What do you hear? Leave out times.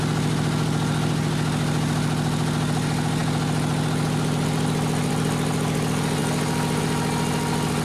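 Band sawmill running steadily, a constant loud drone from its drive.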